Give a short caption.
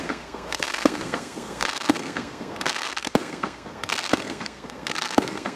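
A 100-shot, 1-inch consumer fireworks cake firing.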